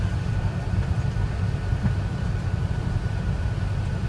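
Steady low rumble inside an Airbus A380's passenger cabin as the jet rolls on the ground after landing, with a faint steady whine above it.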